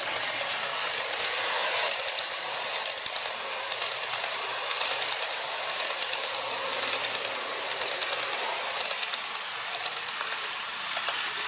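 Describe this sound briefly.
KATO N-scale model trains running on sectional track.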